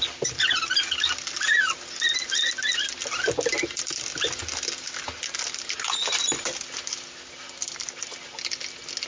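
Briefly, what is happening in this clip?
Sped-up handling noise from a Dyson cordless stick vacuum being taken apart: a quick run of plastic clicks, rattles and screwdriver taps as its battery screws are undone.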